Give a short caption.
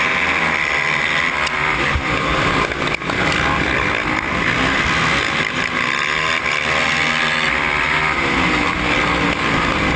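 Racing quad (ATV) engines at full race speed. The nearest engine rises and falls in pitch several times as it accelerates and backs off around the oval, with other quads' engines running close by.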